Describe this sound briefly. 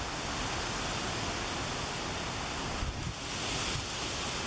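Strong gusty wind blowing across the microphone.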